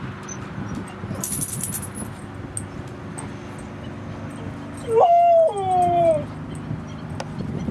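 A dog gives one short whining call about four and a half seconds in. It comes in two parts: the first rises and holds, the second slides down in pitch.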